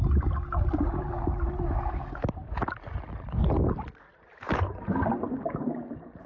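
Pool water sloshing and bubbling around a camera held underwater and at the surface, muffled and rumbling with sharp little clicks, dropping away briefly about four seconds in.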